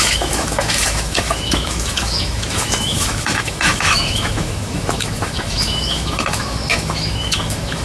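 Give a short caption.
Eating sounds.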